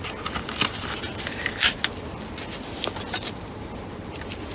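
Rolleiflex 2.8F twin-lens reflex camera being handled: light clicks, then one sharp, loud mechanical click a little under two seconds in, followed by a few smaller clicks about a second later.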